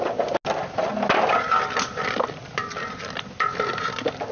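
Duck eggs clicking against one another and against a metal tray as they are lowered by hand into a large wok of boiling water, with irregular sharp knocks, the loudest about a second in, over the hiss and bubbling of the water.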